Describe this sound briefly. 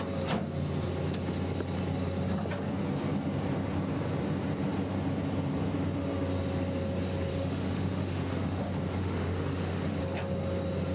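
Huina 1594 RC excavator's motors and metal gearing running steadily with a whine that comes and goes, and a few sharp clicks as it digs sand.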